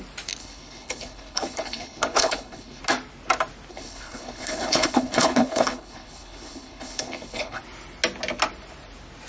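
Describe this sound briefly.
Small clicks and metallic rattles of hands threading a sewing machine and fitting its metal bobbin case, in irregular clusters.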